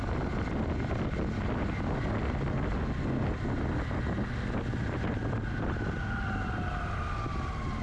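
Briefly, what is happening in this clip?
1982 Yamaha XS400's parallel-twin engine running at road speed, under heavy wind buffeting on the microphone.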